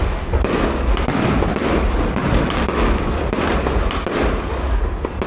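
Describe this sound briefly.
Aerial fireworks display: shells bursting one after another in a steady run of bangs and crackles.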